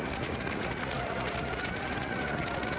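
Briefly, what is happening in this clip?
Fire-engine siren holding a steady, gently wavering pitch over the dense rushing and crackling of a large fire.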